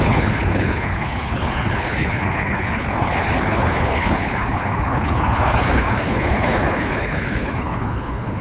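Road traffic on a multi-lane street: a steady rush of passing cars' tyre and engine noise, easing slightly near the end.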